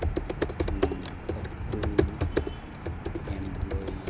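Typing on a computer keyboard: quick, irregular key clicks, several a second, as a sentence is entered into a form field.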